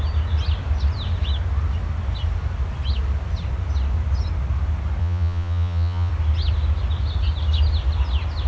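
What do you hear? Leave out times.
Small birds chirping: many short, quick chirps, scattered and bunched into flurries, over a steady low rumble.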